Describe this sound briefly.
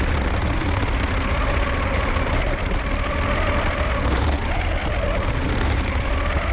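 3D-printed RC tank's drive motors and gears whining as it drives over grass, with a heavy rumble of the tracks shaking the onboard camera. The whine wavers in pitch as its speed changes.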